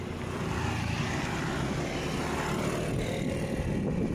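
Motor engine noise that swells over the first couple of seconds and then eases off, over a steady rumble.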